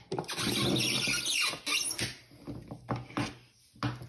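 Kart tire rubber squeaking and rubbing against the rim as the bead is forced on with a scissor-type tire tool, followed by several short metal clicks and knocks from the tool.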